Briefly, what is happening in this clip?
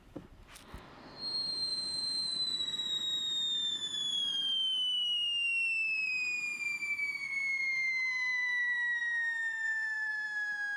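Scream 100 whistle-to-salute firecracker: the lit fuse hisses briefly.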